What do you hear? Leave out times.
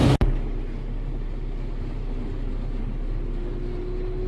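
Truck-trial truck's engine running under load, heard from inside the cab while it drives off-road, with a few sharp knocks and rattles from the cab.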